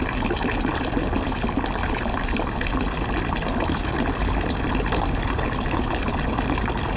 Frauenplan, Weimar, Deutschland - fountain and distant drone
Weimar, small fountain at Frauenplan square. Also a distant drone of unclear origin can be heard.
(Sony PCM D50)
Weimar, Germany, 27 January 2016